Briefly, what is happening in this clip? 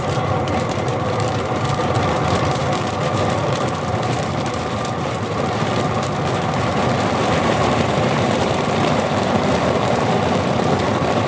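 Kettle corn cooking in a large open kettle: dense crackling of popping corn and a wooden paddle stirring, over the steady noise of the kettle's propane burner.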